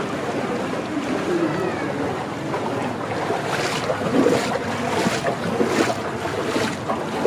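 Floodwater rushing through a narrow walled drain channel, a steady wash of water noise, with repeated short splashes in the second half.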